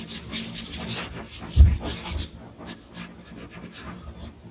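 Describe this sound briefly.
Small brush rubbing charcoal into drawing paper in quick, short scraping strokes.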